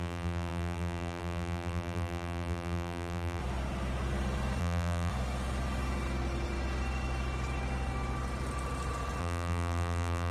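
Steady low drone of diesel farm machinery: a silage packing machine working chopped alfalfa, with engines running. The mix of tones shifts slightly about four and a half seconds in.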